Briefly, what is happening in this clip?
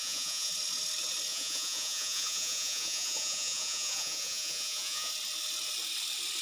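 Small electric gear motor running steadily with a high whine, its gear train driving a homemade PVC-pipe water pump through a rod linkage.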